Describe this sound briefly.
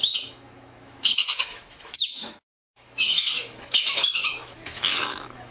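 Arctic ground squirrel calling: short harsh chattering calls alternating with quick high chirps, repeated over and over with brief pauses between groups.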